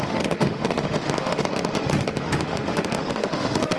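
Fireworks display: aerial shells bursting with a dense, rapid run of sharp bangs and crackles in quick succession.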